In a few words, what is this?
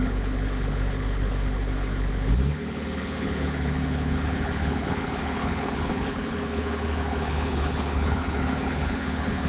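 diesel engine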